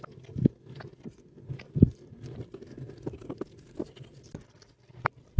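Kitchen knife slicing through set jelly and knocking on a plastic cutting board: faint, irregular soft knocks, the loudest at the start and about two seconds in.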